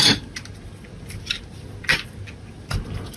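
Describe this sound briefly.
A handful of scattered sharp plastic clicks and taps from a Logitech M185 wireless mouse being handled: its USB receiver is set down, and its battery cover is taken off and the battery removed.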